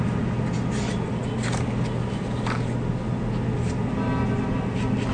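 A felt-tip marker writing on paper, a few faint short strokes, over a steady low electrical hum.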